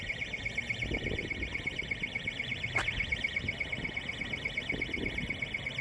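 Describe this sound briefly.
An alarm sounding continuously as a high-pitched, rapidly pulsing tone that never stops, with low rumbling underneath.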